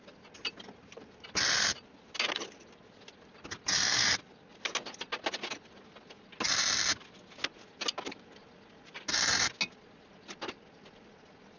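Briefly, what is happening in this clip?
Electric arc welder setting tack welds on the steel plates of a fixture welding table.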